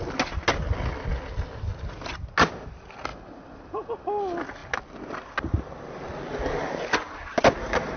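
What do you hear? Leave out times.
Skateboard wheels rolling on concrete, broken again and again by sharp clacks and smacks of the board popping, landing and hitting rails and coping.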